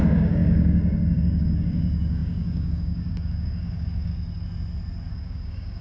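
A sudden deep boom that carries on as a low, ringing rumble, slowly fading, with a faint steady high whine underneath.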